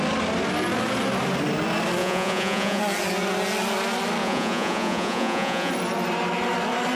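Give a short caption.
Open-wheel race car engines revving at high speed, their pitch rising and falling again and again as cars accelerate, shift and pass.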